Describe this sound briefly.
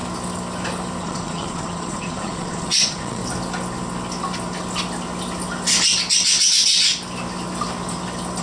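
Caged zebra finches: a few short, sharp chirps and clicks scattered over a steady low hum.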